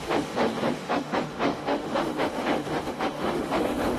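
Steam locomotives chuffing as they pull a train of coaches away from a station, in an even rhythm of about four to five exhaust beats a second.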